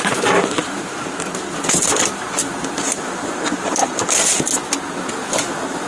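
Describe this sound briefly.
Cooking utensils knocking and clinking against pots and pans: scattered single knocks.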